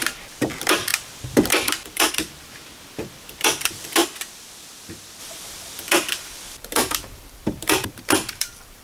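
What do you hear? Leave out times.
Hand staple gun firing into a wooden frame: sharp snaps, often two or three in quick succession, in short runs with pauses between, as plastic sheeting is stapled on.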